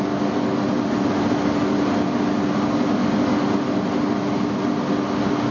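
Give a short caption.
Fiber-opening and pillow-filling machinery running at a steady pace: an electric motor's constant hum over a dense whirring rush of air and fiber.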